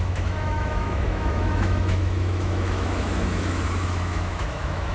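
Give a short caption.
Diesel train passing.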